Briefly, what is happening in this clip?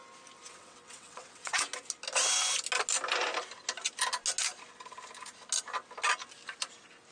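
Table saw with a wobble-wheel dado blade running.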